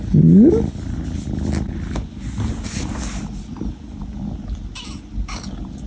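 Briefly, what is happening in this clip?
A house cat purring steadily, a low continuous rumble, while it sits on its owner's lap asking to be petted.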